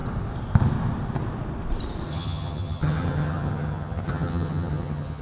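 Basketball bouncing on an indoor court, a few dull thuds at uneven spacing that echo around a large hall, with short high squeaks of sneakers on the court floor in between.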